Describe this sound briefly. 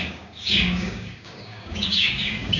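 Caged canaries and European goldfinches chirping.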